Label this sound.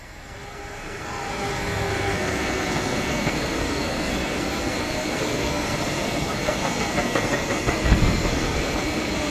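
freight train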